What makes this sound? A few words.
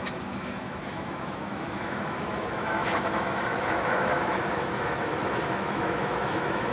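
machinery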